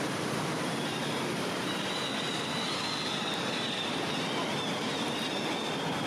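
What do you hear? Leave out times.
Steady, even outdoor background noise.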